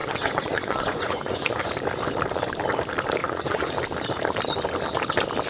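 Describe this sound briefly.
Fish curry boiling hard in a large aluminium kadai: a steady, dense bubbling with many small pops, the curry at its final boil.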